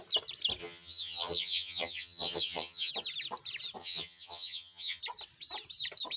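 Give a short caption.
A flock of white Heavy Buff chicks peeping nonstop, many short, falling, high-pitched cheeps overlapping.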